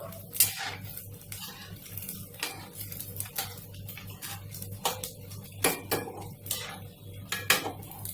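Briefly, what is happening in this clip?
A metal slotted spoon clinking and scraping against a metal kadhai as rice balls are turned in hot oil: irregular light knocks.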